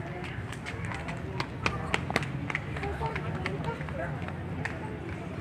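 Indistinct voices of people talking, over a steady low rumble, with scattered sharp clicks and knocks throughout.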